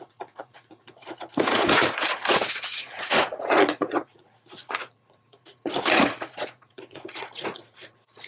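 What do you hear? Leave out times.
Light metallic clicks and jingles of a small brass chain being handled and hooked onto a cast-iron belt lacing machine. The sounds come in scattered bursts.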